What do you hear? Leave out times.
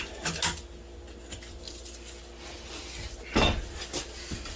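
Irregular metal clanks and knocks as a slider is worked off the rail of a 1980 Yamaha Enticer snowmobile's suspension skid with pliers.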